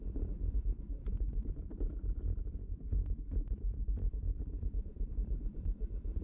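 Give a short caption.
Continuous low rumble of a fat bike's 4.8-inch Schwalbe Jumbo Jim tyres rolling fast over snow, mixed with wind buffeting the mounted camera's microphone, with frequent small knocks from bumps in the trail.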